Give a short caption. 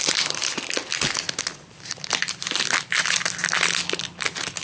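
Foil-lined Pokémon trading card booster pack wrapper crinkling and tearing as it is worked open by hand: an irregular run of sharp crackles throughout.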